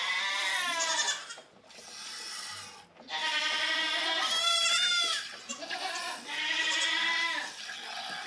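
Nigerian Dwarf goats bleating: about four long, wavering calls one after another.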